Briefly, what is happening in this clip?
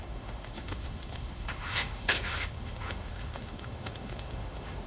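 Flatbreads sizzling on a hot flat-top griddle, a steady frying hiss with scattered pops.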